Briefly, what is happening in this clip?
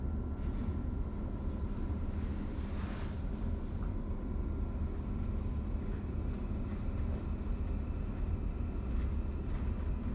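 Class 717 electric train running through a tunnel, heard from inside the carriage: a steady low rumble with occasional sharp clicks from the wheels.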